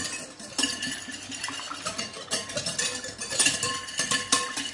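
Wire hand whisk beating eggs in a bowl, the wires clicking and scraping against the bowl in quick, irregular strokes.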